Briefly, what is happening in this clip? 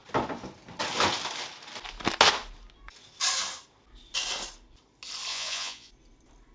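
Kitchen cooking sounds: a frying pan and pot lids knocking and clattering on a hob, with cooking utensils clinking.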